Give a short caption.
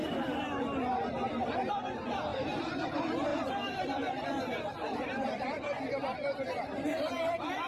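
A crowd of people talking over one another: several loud, overlapping voices and general chatter.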